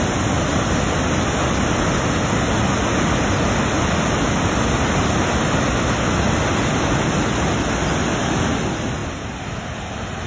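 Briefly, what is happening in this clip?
Rushing whitewater of the Rogue River pouring through a narrow rocky gorge: a steady, loud rush of water.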